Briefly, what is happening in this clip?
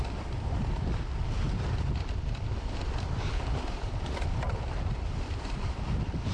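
Wind rumbling on the microphone while riding a cyclocross bike over packed snow and ice, with the hiss of tyres on the snow and a few sharp clicks.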